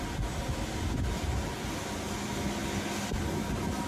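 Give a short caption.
Steady rushing outdoor noise with a low rumble, broken by a few short low thumps, as wind buffets the microphone on an open ship deck.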